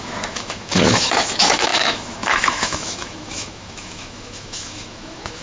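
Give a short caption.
Paper and cardboard rustling and scraping as a folded instruction leaflet and the earbud box packaging are handled.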